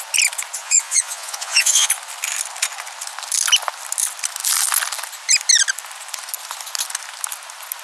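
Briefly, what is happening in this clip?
Light metallic clicks, knocks and short squeaks of metal frame tubing and fittings being handled and fitted together, scattered irregularly.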